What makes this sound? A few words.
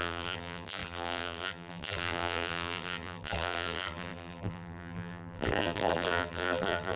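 shovel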